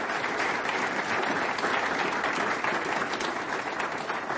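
Audience applauding to welcome a speaker after her introduction, steady clapping from a roomful of people that begins to thin out near the end.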